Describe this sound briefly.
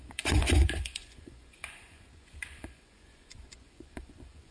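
Handling noise of a player's gear and airsoft rifle rubbing and knocking against a body-worn camera: uneven rattles and clicks over a deep rumble.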